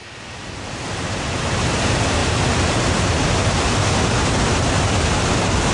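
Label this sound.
waterfall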